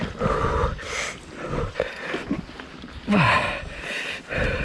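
A mountain-bike racer panting hard close to the microphone, about one breath a second, with a louder voiced, falling exhale about three seconds in: out-of-breath after a flat-out race stage.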